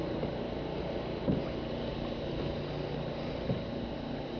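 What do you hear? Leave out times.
Kayak moving across still floodwater: a steady low rushing noise with a few soft knocks.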